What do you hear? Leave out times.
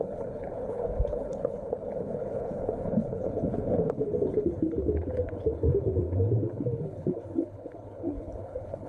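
Muffled underwater sound picked up by a submerged camera.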